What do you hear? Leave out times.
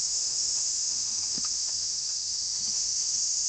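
A chorus of insects droning steadily and loudly at a high pitch, with faint short chirps and squeaks scattered through it.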